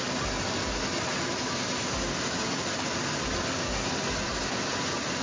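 A steady rushing noise, like a running fan, with soft low thumps about every half second.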